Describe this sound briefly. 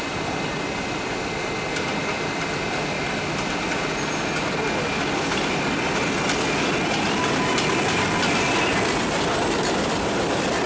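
New York City Subway 7 line train running past, a loud steady rumble of wheels on rail with clickety-clack and some wheel squeal.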